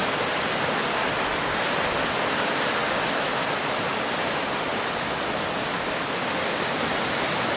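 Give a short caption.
River in flood rushing and churning below: a steady, even rush of fast-moving water.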